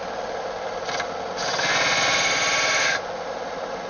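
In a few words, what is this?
belt sander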